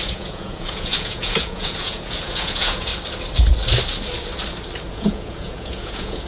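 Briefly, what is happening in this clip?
Puppy claws scrabbling and tapping on a hard plastic toddler slide: a scatter of light clicks and scuffs.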